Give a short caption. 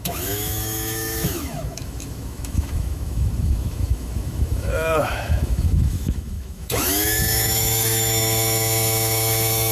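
Electric motor of a Mercury outboard's hydraulic power-trim pump, wired straight to the battery through jumper leads. It makes a few short whirring runs.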